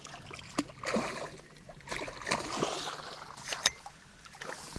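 Hooked common carp splashing and sloshing at the water's surface as it is played on a pole, with a few sharper splashes.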